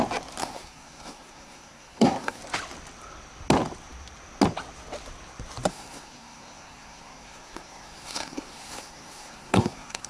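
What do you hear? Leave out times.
Hatchet chopping into a rotten palm trunk: about seven separate strikes at uneven intervals.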